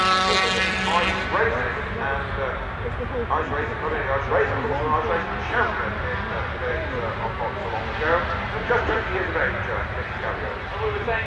Castle Donington, UK - British Motorcycle Grand Prix 2003 ... 125 ...
125cc motorcycle warm up ... Starkeys ... Donington Park ... warm up and associated noise ...
Derby, UK